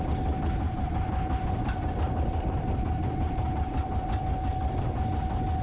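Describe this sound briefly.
Fishing boat's engine running steadily under way, a steady whine over a fast, even low throb.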